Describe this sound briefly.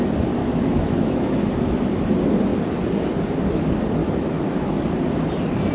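Wind buffeting the microphone over a steady outdoor hiss.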